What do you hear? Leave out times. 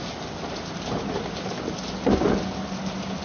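Steady rain falling and pattering on surfaces.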